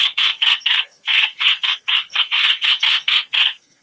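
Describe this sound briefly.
Recorded distress call of the chao chảo bulbul, played as a trapping lure.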